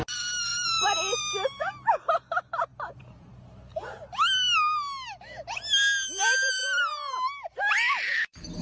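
A young child screaming and wailing in very high-pitched cries: short choppy shrieks about half a second in, then long drawn-out screams that fall in pitch. The screaming cuts off suddenly near the end.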